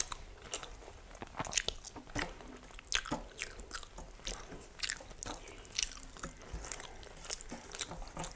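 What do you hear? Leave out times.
A person chewing and biting mouthfuls of rice with fish curry: a steady run of many short, wet mouth clicks.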